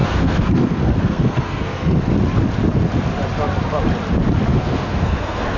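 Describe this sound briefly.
Wind buffeting the camera microphone in an uneven low rumble, with faint voices in the background.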